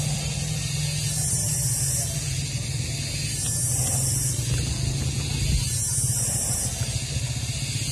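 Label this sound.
rooster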